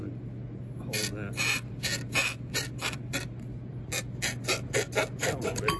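Metal hand tool working a threaded fitting out of an aluminium TPI fuel rail block: a quick run of metallic clicks, about four a second, starting about a second in with a short break near the middle, over a steady low hum.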